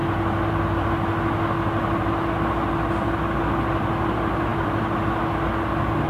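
A steady hum with a constant low tone over an even hiss, unchanging throughout.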